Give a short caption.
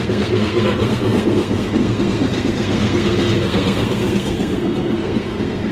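Train of coal hopper cars rolling past, their steel wheels rumbling steadily on the rails.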